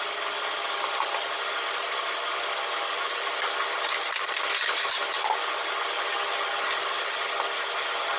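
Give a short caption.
Plastic cling wrap crinkling and rustling in short bursts as hands wrap and handle it.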